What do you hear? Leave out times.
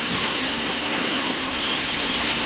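Conveyor-belt vacuum packaging machine running with a steady mechanical noise, broken by loud bursts of hissing air.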